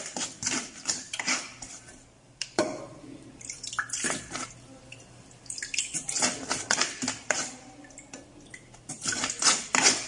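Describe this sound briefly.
A spatula scraping and tapping inside a wire-mesh strainer over a stainless steel saucepan, with liquid dripping through the mesh into the pot: short irregular scrapes and clicks throughout.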